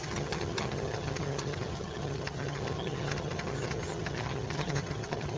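Bicycle rolling along a paved cycle track: steady rolling and wind noise, with frequent small clicks and rattles from the bike.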